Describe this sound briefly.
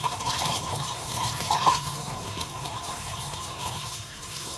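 Kitchen tap running into a stainless steel sink, the stream drumming on the metal, with splashing as hands wash puppies in the shallow water.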